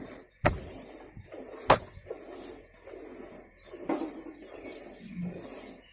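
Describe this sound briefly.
Cow being hand-milked into a steel pot.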